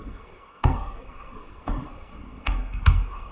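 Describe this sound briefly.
Computer keyboard keys and mouse buttons clicking.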